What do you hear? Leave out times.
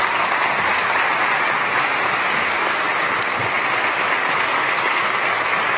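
An audience applauding steadily.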